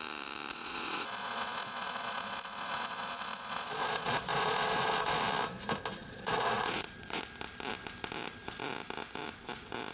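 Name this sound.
angle grinder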